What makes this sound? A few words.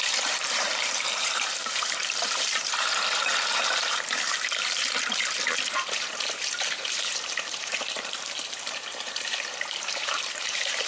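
sizzle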